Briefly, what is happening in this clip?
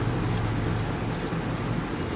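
Steady rain with dripping water.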